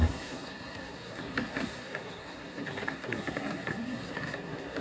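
Small paintbrush dabbing and scrubbing on a textured canvas panel: faint, short scratchy strokes, with a low thump about a third of half a second in and another near the end.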